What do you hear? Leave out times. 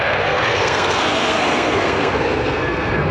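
Two Blackburn Buccaneer jets flying past in formation.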